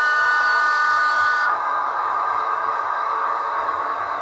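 Sound decoder of a Heljan OO gauge North Eastern Railway electric autocar model sounding a whistle for about a second and a half, over a steady running hum from the model's speaker.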